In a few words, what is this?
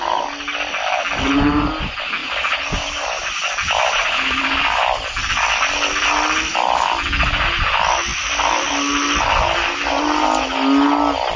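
frog chorus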